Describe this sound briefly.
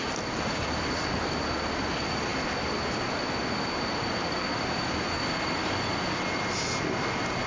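Loud, steady city street noise: a dense rumble of traffic.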